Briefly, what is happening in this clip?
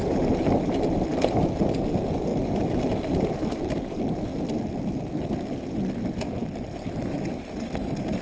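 Corratec mountain bike rolling along a gravel road: a steady rumble of tyres on loose stones with small rattles and clicks from the bike.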